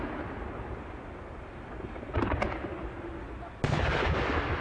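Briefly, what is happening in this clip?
Aerial firework shells bursting in a steady barrage.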